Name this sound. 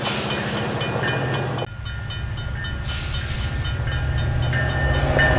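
freight train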